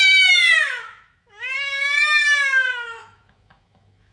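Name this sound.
cat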